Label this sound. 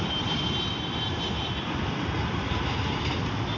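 train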